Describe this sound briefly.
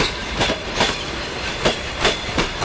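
EP1M electric locomotive hauling a passenger train close by.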